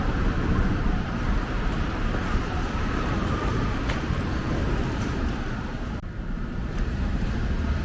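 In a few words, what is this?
traffic noise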